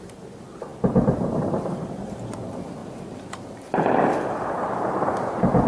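Heavy blasts of urban fighting in the city: a sharp one about half a second in and a louder one about three and a half seconds in, with another near the end, each trailing off in a long rolling rumble, and faint scattered shots between them.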